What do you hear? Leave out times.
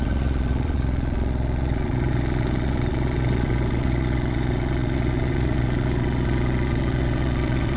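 Suzuki KingQuad 400 ASi ATV's single-cylinder engine running as the quad is driven pushing a front-mounted snow plow blade.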